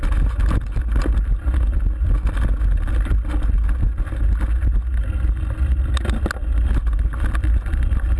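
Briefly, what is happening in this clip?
Mountain bike descending rough dirt singletrack at speed, heard through the rider's action camera: a loud, steady low rumble of wind and trail noise on the microphone, with scattered knocks and rattles from the bike over rocks and bumps.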